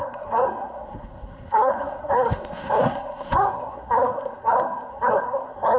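Coon dog barking treed at a raccoon up the tree: a run of short barks of the same pitch, about one every half second, with a brief pause about half a second in.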